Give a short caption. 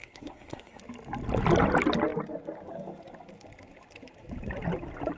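Scuba regulator exhaust bubbles, heard underwater through a GoPro housing.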